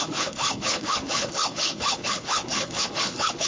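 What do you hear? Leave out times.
Hacksaw cutting through a plastic Hyfax snowmobile slider clamped in a bench vise, cutting it to length, in quick, even back-and-forth strokes.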